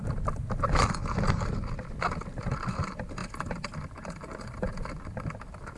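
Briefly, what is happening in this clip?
Schwinn dog trailer towed behind a bicycle, heard from inside: a steady rolling rumble from its wheels on the pavement, with frequent clicks, knocks and rattles as it goes over bumps.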